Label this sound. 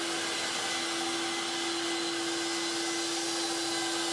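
carpet cleaner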